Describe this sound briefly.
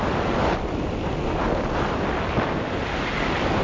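Steady wind rushing over a helmet camera's microphone as a skydiver descends under an open parachute.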